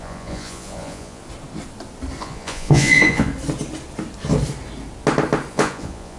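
One-handed bar clamps being set and tightened on a red oak table frame: a sharp knock of clamp on wood about three seconds in, then a quick run of ratchet clicks as a trigger is squeezed.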